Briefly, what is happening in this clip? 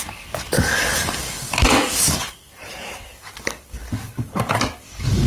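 Packaging being handled as a box is opened: rustling and rubbing of bubble wrap and cardboard in scattered bursts.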